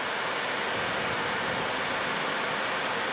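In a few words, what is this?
aircraft cockpit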